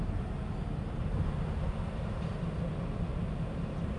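Wind buffeting the microphone, giving a steady, uneven low rumble.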